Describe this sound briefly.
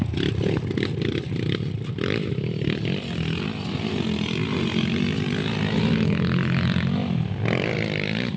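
Dirt-bike engine revving on a motocross track, its pitch rising and falling with the throttle.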